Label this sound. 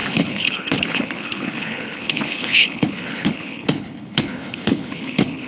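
hammer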